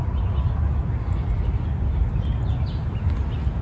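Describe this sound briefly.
Mallard ducklings peeping faintly and irregularly, short high calls scattered throughout, over a steady low rumble.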